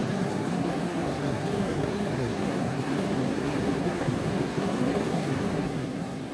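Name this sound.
river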